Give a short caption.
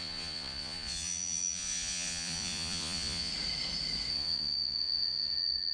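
Freight cars of a long freight train rolling past, with no locomotive in the sound: a steady low rumble of wheels on rail.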